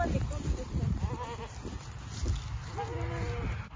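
Saanen goat bleating twice, one call about a second in and a second, steadier call about three seconds in, over a low rumble.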